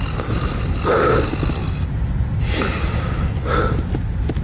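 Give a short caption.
Men snoring in their sleep.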